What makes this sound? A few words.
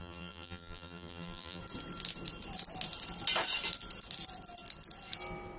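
frying ghee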